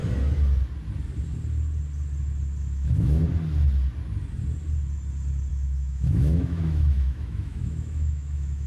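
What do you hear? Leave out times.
Two BMW 318i four-cylinder engines on aftermarket exhausts. First an E90 with a 335i rear exhaust section idles with two quick throttle blips.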